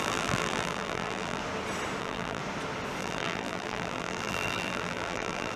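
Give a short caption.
Double-deck electric multiple unit, an SJ X40 (Alstom Coradia Duplex), rolling slowly along the station tracks. The wheels and rails rumble steadily.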